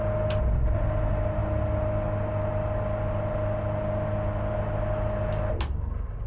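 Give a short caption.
Motor yacht's electric bow thruster whining steadily as it swings the bow round.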